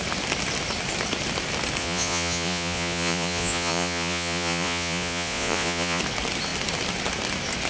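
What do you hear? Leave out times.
Steady rain falling, with many individual drops ticking close by. A few short, faint high chirps come now and then.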